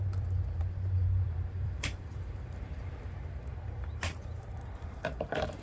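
Two sharp snaps about two seconds apart as the tails of plastic zip ties are clipped off with cutters, with a few lighter clicks near the end.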